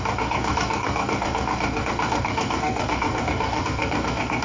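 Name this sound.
tractor engine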